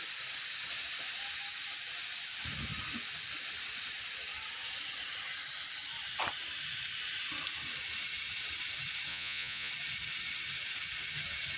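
Pressurised nitrogen hissing out of a refrigerator's sealed refrigerant circuit through an opened manifold gauge valve, as the nitrogen charge used for leak testing is vented. A steady hiss that grows a little louder and sharper about halfway through.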